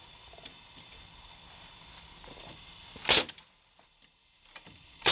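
Pneumatic framing nailer firing twice, about two seconds apart, each shot a sharp bang as a nail is driven into sawmilled cedar framing.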